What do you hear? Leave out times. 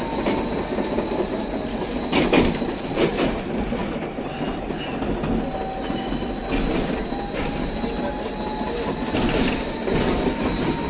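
Inside a BKM 802E low-floor tram running along the track: a steady rumble of wheels on rails with repeated clicks and clacks over the rail joints. Under it is a faint whine that sinks in pitch and later rises again.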